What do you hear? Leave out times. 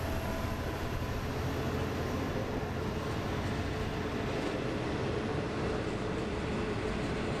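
V/Line N class diesel-electric locomotive passing close by at the head of a passenger train. It gives a heavy low engine rumble, with a high whine and other engine tones rising slowly in pitch.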